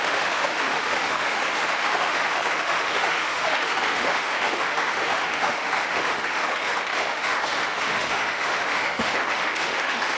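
Large studio audience applauding, a dense, steady clapping of many hands that eases slightly near the end.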